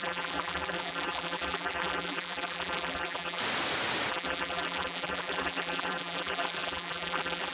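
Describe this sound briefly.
Steady rushing outdoor forest ambience.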